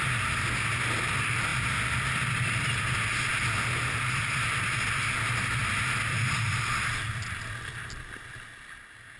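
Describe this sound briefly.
Skis running over groomed corduroy snow with wind rushing over the microphone: a steady, loud hiss and rumble.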